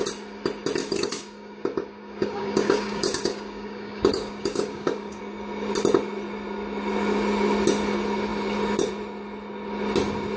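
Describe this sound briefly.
Hot-air popcorn popper running with a steady fan-motor hum, while kernels pop and popped corn lands in a stainless steel pot in sharp, irregular clicks.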